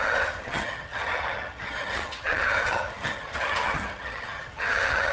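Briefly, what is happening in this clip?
A woman breathing hard from exercise.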